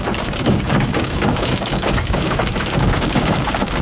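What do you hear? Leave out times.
Hail and rain pelting a vehicle, a dense steady patter of hard ticks with a few heavier knocks.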